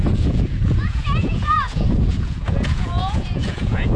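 Short, high-pitched squeals and calls from children sledding, rising and falling in pitch, heard twice over a constant low rumbling noise.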